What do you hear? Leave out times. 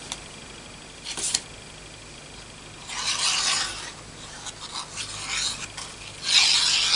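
Sheets of card stock being handled and rubbed on a desk: papery rustling and scraping in a few short stretches.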